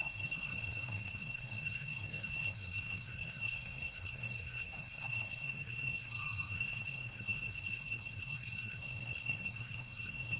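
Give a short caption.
Steady outdoor drone: a continuous high-pitched whine held at one pitch, over a constant low rumble.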